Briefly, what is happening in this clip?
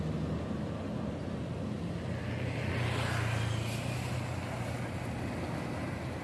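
Road traffic with buses.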